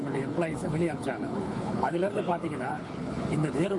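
A man speaking steadily in Tamil, one voice talking without pause.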